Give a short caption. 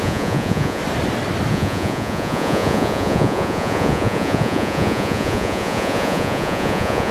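Surf washing onto a sandy beach in a steady, unbroken rush, with wind buffeting the microphone.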